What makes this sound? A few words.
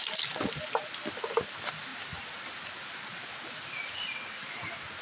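rustling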